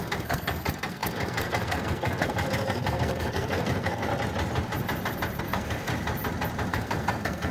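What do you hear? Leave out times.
Small stationary engine running steadily with a rapid, even chugging as it drives a sugarcane juice crusher through a belt and flywheel while cane is fed through the rollers.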